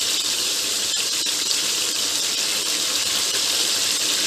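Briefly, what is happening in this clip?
Floured pork liver cubes sizzling steadily in hot seed oil in a frying pan, with a few brief louder scrapes of a metal spatula as the pieces are turned.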